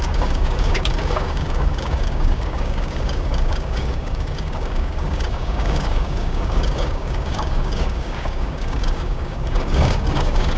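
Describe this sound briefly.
Suzuki Every kei van's small three-cylinder engine and running gear rumbling steadily as it drives slowly along a dirt campground track.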